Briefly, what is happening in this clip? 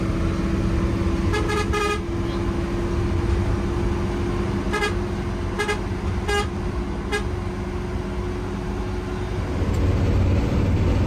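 Hino AK8 bus engine and road rumble heard from inside the cabin while the bus drives.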